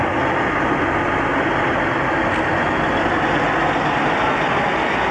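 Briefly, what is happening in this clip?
Loaded logging trucks driving by on a highway: heavy diesel engines running and tyre noise on the road.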